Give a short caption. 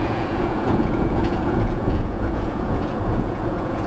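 EGT6 tram running on street track, heard from the driver's cab: a steady rumble of wheels on rail and running gear.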